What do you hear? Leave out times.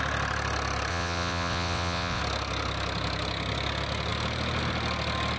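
Fiat 480 tractor's three-cylinder diesel engine running steadily under load as it pulls an 11-tine cultivator through the soil.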